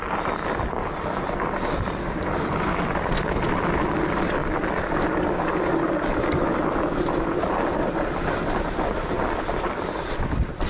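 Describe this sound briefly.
Ride noise from a rigid-fork fat bike rolling along a snowy trail: a steady rushing noise from the tyres and the moving bike, with scattered knocks and rattles as it goes over bumps.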